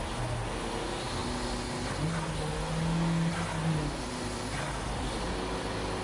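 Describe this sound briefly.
Nissan Pulsar GTiR's turbocharged SR20DET four-cylinder running hard on a chassis dyno, a steady engine note under a wide hiss.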